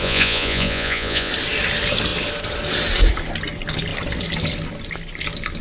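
Kitchen faucet running into the sink while a cloth is rinsed under the stream. The water shuts off a little over three seconds in with a low thump, leaving scattered small clicks and splashes.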